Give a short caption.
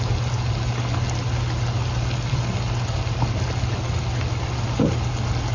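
Chicken pieces sizzling in oil and their own juices in a frying pan.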